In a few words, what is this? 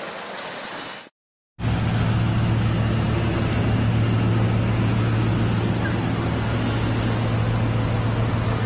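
car engine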